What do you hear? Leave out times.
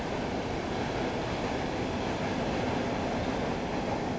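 Stockholm Metro C6 train running on the rails, a steady rumble of wheels and car body.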